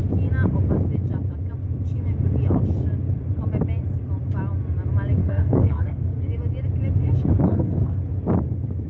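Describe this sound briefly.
Steady low drone of a ferry's engines running under a woman talking in Italian.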